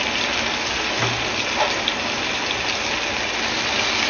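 Oil sizzling steadily around masala-coated rohu fish pieces shallow-frying on low flame, with a few faint clicks of a spatula in the pan.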